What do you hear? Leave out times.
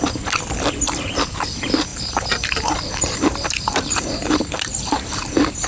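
Close-up chewing of spicy pounded chicken feet and raw vegetables: a steady run of quick crunches and mouth clicks.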